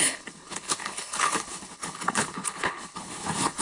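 Hard plastic packaging clicking and snapping irregularly under long fingernails as the clear plastic lid of an eyeshadow palette tray is worked loose, with a few louder clicks among them.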